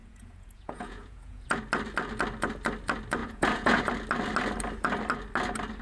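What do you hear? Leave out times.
Steel cleaver mincing garlic on a round wooden chopping board.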